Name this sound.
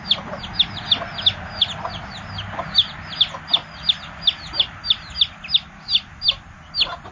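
chicken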